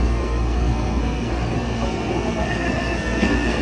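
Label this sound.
train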